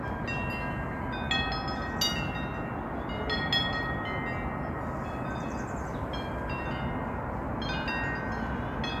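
Metal-tube wind chime ringing in the breeze: clusters of light strikes with lingering bell-like tones, fewer in the middle stretch. A steady low rumble runs underneath.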